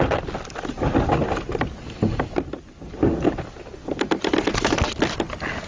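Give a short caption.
Hands rummaging through fishing gear and a bag: irregular clatter, knocks and rustling.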